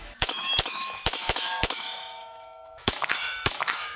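Rapid pistol fire at steel targets, each hit clanging and ringing. A quick string of about six hits is followed by a fading ring, and a second fast string starts about three seconds in.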